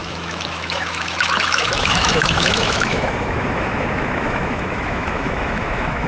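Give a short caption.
Shallow seawater trickling and lapping over stones and rocks at the shoreline, swelling louder a couple of times.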